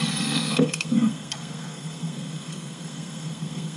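A cordless power tool spinning briefly on a bolt at the engine's PTO housing, then stopping. About a second in comes a sharp metallic knock and a duller clunk as parts are handled. The rest is faint background.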